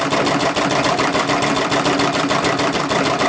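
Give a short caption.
A 1911 New Home Improved Home Companion treadle sewing machine stitching a seam through cotton fabric.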